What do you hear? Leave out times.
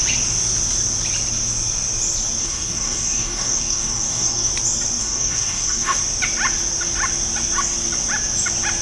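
Tropical rainforest ambience.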